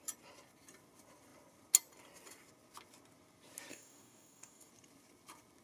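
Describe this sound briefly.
A small hammer tapping a brake pad retaining pin into a Mercedes-Benz AMG front brake caliper.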